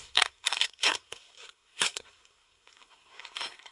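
A knife cutting birch bark, with short crunchy, tearing strokes as a sheet of bark is scored and peeled from the trunk. There are about half a dozen strokes in the first two seconds and a few fainter ones near the end.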